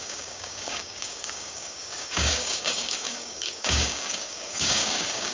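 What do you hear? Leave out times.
Irregular clicks and knocks.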